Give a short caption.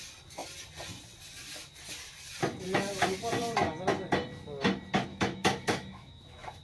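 Fly ash brick machine being worked by hand.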